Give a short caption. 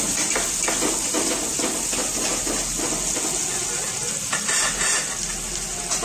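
Sliced onions, green chillies and whole spices sizzling in oil in an aluminium pot as they are sautéed soft, with a metal spatula stirring and scraping against the pot.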